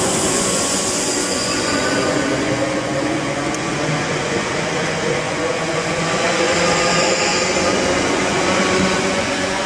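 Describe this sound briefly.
South Western Railway Class 458 electric multiple unit passing close by along the platform, its traction motor whine climbing in pitch as it picks up speed, with thin high wheel squeal.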